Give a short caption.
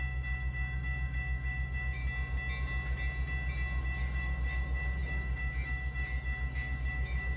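Railroad crossing signal bell ringing steadily over the low rumble of an approaching Ventura County Railroad diesel locomotive.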